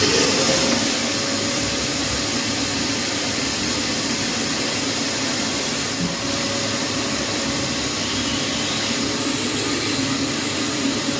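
Vacuum cleaner switched on, its motor spinning up with a rising whine in the first half-second and then running steadily, the hose held to the end of the copper pipework under the sink.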